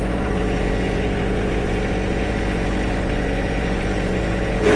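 John Deere 1025R compact tractor's three-cylinder diesel engine running steadily as the tractor drives forward, growing louder near the end.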